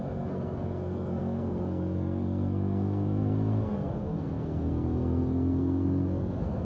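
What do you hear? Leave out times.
Benelli TRK 251's single-cylinder engine running under way.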